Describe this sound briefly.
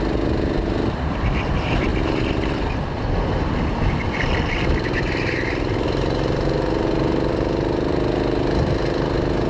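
Go-kart engine running hard on a lap, its note climbing slowly along the straights and dropping away briefly several times as the throttle lifts for corners, with wind rushing over the microphone.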